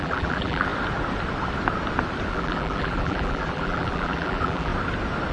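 Water lapping against a small boat's hull with a steady wash of wind and sea, and a few light ticks in the first half.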